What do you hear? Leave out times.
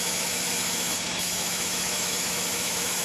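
Automatic wood-door spray-painting machine at work: a steady hiss of its air-atomising spray guns over a steady machine hum.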